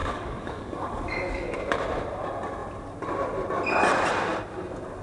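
Badminton rally: sharp racket-on-shuttlecock hits, one just after the start and another about one and a half seconds in, with short squeaks of court shoes on the wooden floor between them.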